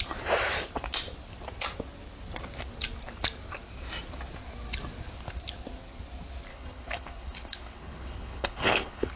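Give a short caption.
Close-miked eating sounds: a person chewing a mouthful of rice and fish curry, with a steady run of irregular wet mouth clicks and smacks and a few longer, louder wet bursts.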